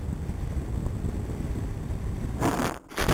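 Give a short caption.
Airflow rushing over a wing-mounted camera on an electric RC plane in flight.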